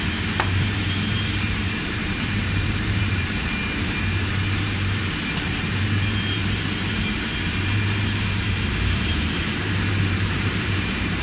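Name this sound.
machinery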